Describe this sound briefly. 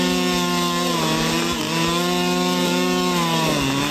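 Two-stroke brush cutter with a nylon cord head running near full throttle while cutting grass.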